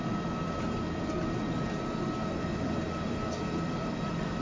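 Steady cabin noise of a Tosaden streetcar in heavy rain, with a constant high-pitched hum and a few faint ticks.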